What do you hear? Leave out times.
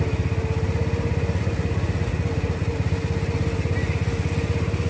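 Small engine of a jeep-style guided-track ride car running steadily at low speed, heard from on board close to the engine.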